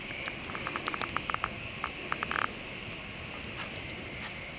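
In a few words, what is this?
campfire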